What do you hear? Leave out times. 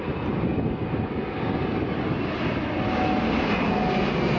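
Airbus A380-800's four Engine Alliance GP7200 turbofans on landing approach: a steady jet rumble with a high whining fan tone.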